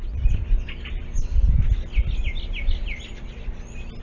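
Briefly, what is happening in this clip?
Trail camera's outdoor microphone picking up gusty wind rumble, which is the loudest sound.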